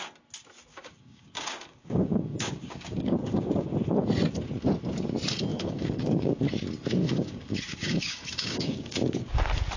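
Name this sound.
construction work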